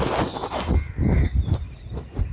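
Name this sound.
crow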